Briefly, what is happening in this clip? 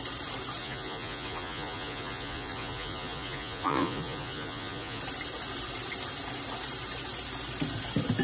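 Kitchen tap running steadily into a sink as rice is rinsed until the water no longer runs white with starch, with a few light knocks of handling.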